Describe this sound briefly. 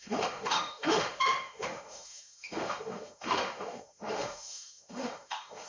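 English wheel rolling a sheet-metal panel back and forth over a flat anvil, ironing out shrink marks.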